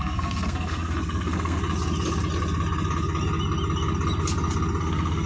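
Swaraj 744 FE tractor's three-cylinder diesel engine running steadily.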